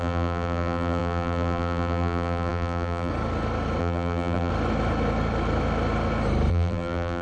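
Honda EU7000iS fuel-injected inverter generator running steadily. About six and a half seconds in, its sound swells lower and louder for about a second as the Carrier 3-ton heat pump's compressor starts on it without a hard-start kit. Its tone then rises again as the engine takes up the load.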